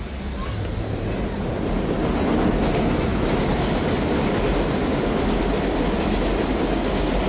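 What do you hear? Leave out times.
An elevated subway train passing on the steel el structure above Roosevelt Avenue, the 7 line.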